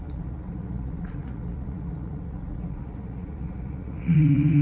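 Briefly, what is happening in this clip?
Steady low machine hum.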